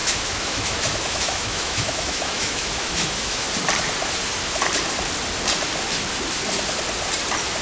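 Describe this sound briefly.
Horse walking on a soft sand arena surface: a steady faint hiss with soft, irregular clicks of hoof falls and tack.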